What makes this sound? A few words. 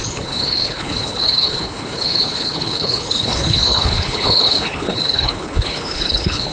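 insect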